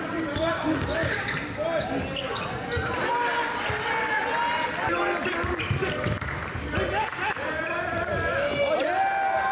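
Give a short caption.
Live game sound in a gym: a basketball bouncing on hardwood, sneakers squeaking, and players and coaches calling out.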